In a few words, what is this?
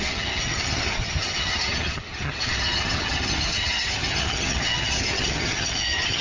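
roller coaster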